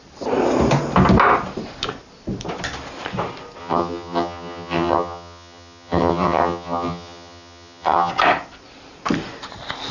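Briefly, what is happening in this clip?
Wooden drawers of a Harbor Freight Yukon workbench sliding in and out and bumping as they are fitted, with scattered wood-on-wood knocks and scrapes and a few louder knocks.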